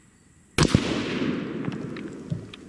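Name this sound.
rifle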